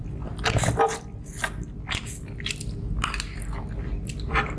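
Close-up eating sounds: rice noodles (pancit bihon) being slurped and chewed, with short irregular slurps and mouth sounds several times a second.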